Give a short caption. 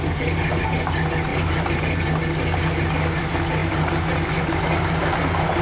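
Dodge Power Wagon truck engine running steadily at low speed while towing another truck, with an even low hum.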